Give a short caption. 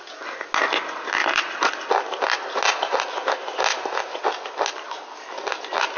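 Wet slate being bitten and chewed: irregular crisp crunches and crackles.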